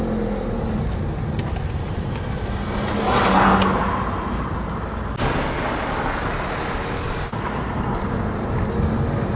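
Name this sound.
car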